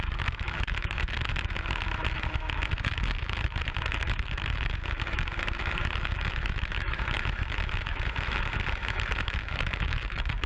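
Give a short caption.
Racing kart at speed, heard from its onboard camera: steady wind rush over the microphone with the kart's engine running underneath, its pitch rising and falling now and then through the corners.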